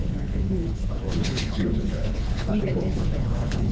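Indistinct murmur of people talking quietly in a room, with a brief cluster of clicks about one and a half seconds in.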